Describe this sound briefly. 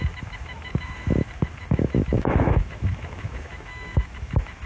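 Raccoon rooting about in a fluffy plush toy and bedding.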